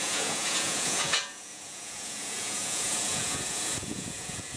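Southern Railway Schools Class 4-4-0 steam locomotive hissing steam as it moves off. The loud hiss cuts off suddenly about one and a half seconds in, then builds back up.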